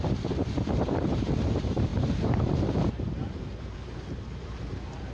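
Wind buffeting the microphone outdoors: a loud, gusty rumble that drops off abruptly about three seconds in, leaving a quieter steady rush.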